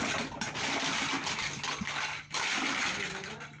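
A tower of large plastic building blocks toppling and spilling onto the floor: a dense clatter of many bricks in two waves, with a brief pause about two and a half seconds in, fading toward the end.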